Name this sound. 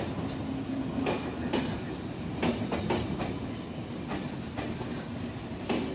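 train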